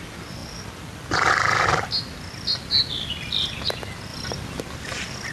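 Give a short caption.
Insects chirping in high short bursts around a horse-drawn plough at work.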